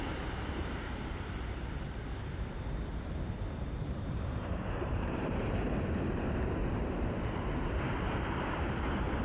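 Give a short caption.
Ocean waves and surf: a steady rushing wash that swells and eases.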